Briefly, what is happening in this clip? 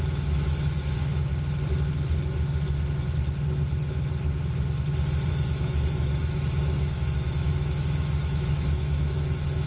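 Aerocruiser float plane's engine and propeller droning steadily in flight, heard from inside the cabin, with an even, unchanging pitch.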